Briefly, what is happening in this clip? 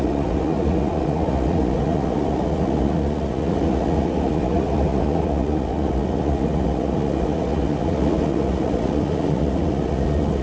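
Cabin noise of a Pilatus PC-12's single Pratt & Whitney PT6A turboprop running at taxi power, a steady drone with a faint high whine and no rise in power.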